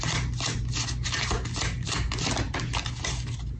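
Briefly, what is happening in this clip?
A tarot deck being shuffled by hand.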